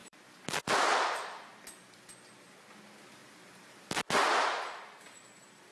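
Two gunshots about three and a half seconds apart, each a sharp, very loud crack followed by about a second of echo off the walls of an indoor range.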